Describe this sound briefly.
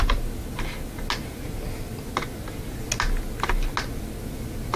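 Computer keyboard keys being typed at an uneven pace: about fifteen separate, irregularly spaced clicks.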